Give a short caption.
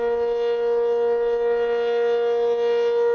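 ACA Cyclone 120 outdoor warning siren sounding a steady alert tone at full speed, a loud held pitch with no rise or fall. The siren is reverse-wired, yet still loud.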